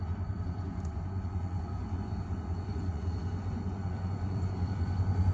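Low, steady diesel engine rumble of a CSX locomotive close by, heard from inside a car, growing a little louder near the end, with a thin high whine above it.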